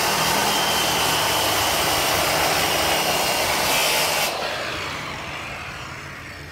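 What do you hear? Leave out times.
Corded circular saw running and cutting through a plywood sheet in one long, steady pass.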